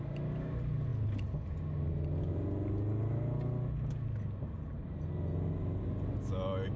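Car engine heard from inside the cabin while driving, its note rising and then dropping twice as the car accelerates and shifts up, then running steadier.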